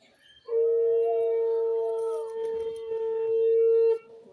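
Conch shells (shankha) blown as an auspicious sound in a Bengali wedding rite. One long steady note lasts about three and a half seconds, starting under half a second in. A second, higher conch note overlaps its first half and then falls away.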